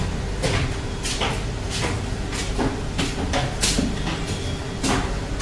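Scraping and light knocks from hands working in a stainless steel pot, irregular strokes about every half second, over a faint steady hum.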